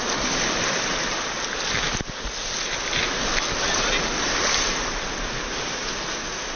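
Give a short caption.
Surf breaking and washing through knee-deep water at the shoreline, with wind buffeting the microphone.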